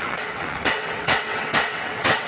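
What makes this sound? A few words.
hammer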